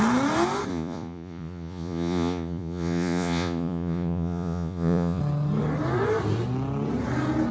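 Drift cars' engines revving on track, the pitch climbing again and again as the throttle is opened. From about halfway in, another engine holds steady revs underneath.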